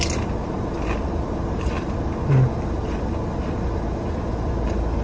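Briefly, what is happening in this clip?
A person biting and chewing a tortilla chip.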